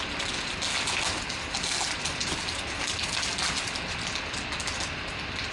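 Foil wrapper of a Panini Black Gold football card pack crinkling and tearing as it is peeled open by hand: an uneven scatter of small crackles and snaps.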